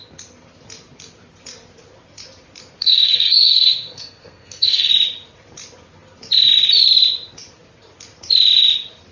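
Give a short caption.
Female prinia (prenjak) giving its trilling 'ngetir' call over and over.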